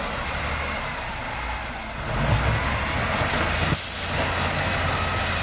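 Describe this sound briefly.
A wheel loader's diesel engine rising and falling in pitch as it works, over a steady low diesel idle from the waiting dump truck.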